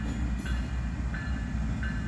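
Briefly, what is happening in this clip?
Norfolk Southern GE C44-9W diesel locomotive sounding its horn in the grade-crossing signal, long, long, short, long, over the rising rumble of its engine and train as it approaches.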